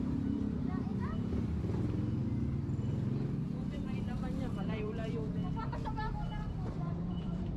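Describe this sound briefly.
Busy street sounds.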